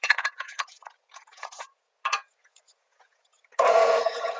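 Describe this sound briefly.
A few light rubs and clicks as a cloth and jar are handled at a wood lathe.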